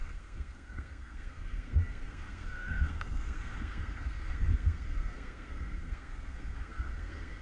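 Wind buffeting an action camera's microphone as the wearer slides down a ski slope: a loud, gusty low rumble with occasional thumps.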